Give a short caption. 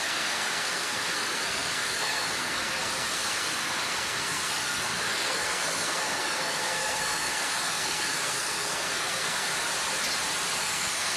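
Large sawmill band saw running and ripping a Japanese kalapanax (sen) log on a moving carriage: a loud, steady hissing saw noise.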